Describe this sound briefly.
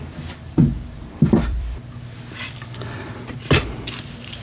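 Scattered short knocks and clicks of a wooden sand-casting flask, pattern pins and a mesh strainer being handled on a molding board, with faint scraping between.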